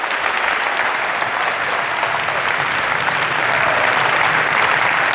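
Large auditorium audience applauding at the close of a talk: dense, sustained clapping that swells a little about four seconds in.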